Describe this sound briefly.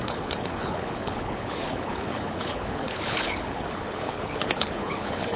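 Bald eagles shifting sticks and grass in their nest.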